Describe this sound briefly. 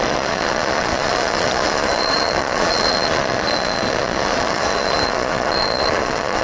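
Steady rush of in-flight wind over the microphone, with a paragliding variometer's short high beeps.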